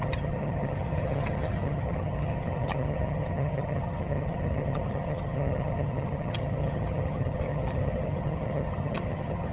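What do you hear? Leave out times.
Steady low rumble of a car's idling engine heard inside the cabin, with a faint steady whine.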